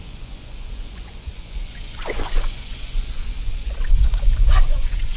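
Shallow creek water sloshing and splashing as a child wades in and sweeps a small dip net through it, with several short splashes in the second half. A low rumble runs underneath and grows louder in the second half.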